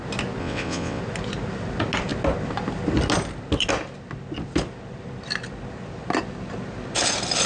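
Small stamped sheet-metal parts clinking and rattling as they are handled on a workbench and among a box of parts: a string of sharp separate clinks, loudest about three seconds in, and a longer rattle about seven seconds in.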